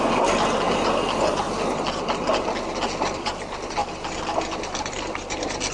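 Steady mechanical clattering and rattling, thick with small rapid clicks, growing gradually quieter toward the end.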